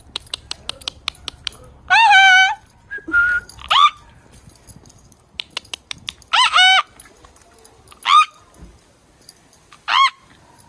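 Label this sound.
bird calls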